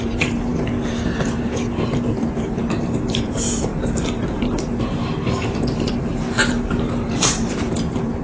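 Close-miked eating sounds of soft amala (black fufu) with egusi soup and fish eaten by hand: quiet chewing with scattered wet mouth clicks and smacks, one sharper click near the end.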